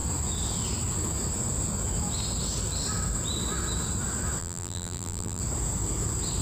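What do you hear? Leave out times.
Garden ambience: insects keep up a steady high-pitched trill, with short bird calls scattered through it over a low background rumble.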